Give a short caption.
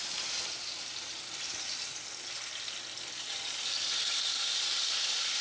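Breaded chicken cutlet deep-frying in hot oil in a pan: a steady sizzle.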